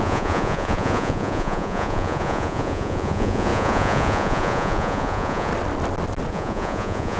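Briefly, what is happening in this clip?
Yamaha YFZ quad's engine heard from an onboard camera at speed, heavily buffeted by wind on the microphone.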